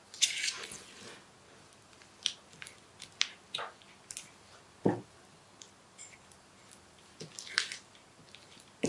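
Silicone spatula mashing soft butter and sugar together in a glass bowl: irregular short squishes and gritty scrapes, with one louder knock about halfway.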